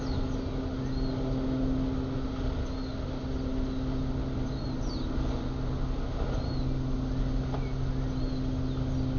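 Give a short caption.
Lava fountain jetting from a Kilauea fissure, a steady deep rushing noise.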